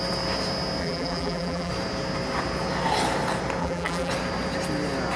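Figure-skate blades gliding and scraping on rink ice, with a few faint scrapes about halfway through. Underneath is a steady hum and hiss with a few constant tones.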